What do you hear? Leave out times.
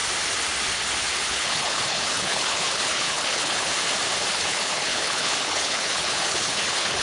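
Bigăr waterfall: water falling in many thin streams over a moss-covered rock ledge and splashing into the pool below, a steady rushing splash.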